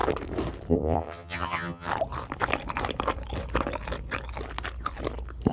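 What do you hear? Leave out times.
Close-miked eating sounds: a person biting into a sauce-glazed fried piece and chewing it, with dense wet clicks in bursts broken by a few short pauses.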